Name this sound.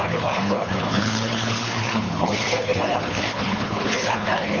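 car engine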